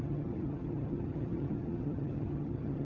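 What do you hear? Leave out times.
Steady low rumble of tyre and wind noise inside a pickup truck's cab at highway speed.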